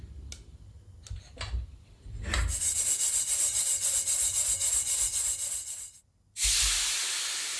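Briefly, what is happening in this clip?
Sesame seeds dry-roasting in an iron frying pan.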